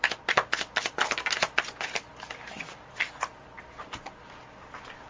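A deck of tarot cards being shuffled by hand: quick card slaps about six a second for the first two seconds, then the shuffling stops and a few soft taps follow as cards are laid down.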